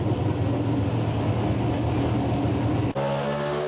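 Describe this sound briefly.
Pro Stock 4x4 pulling trucks' engines running at high rpm under full throttle as they drag the weight-transfer sled. The engine pitch climbs slowly.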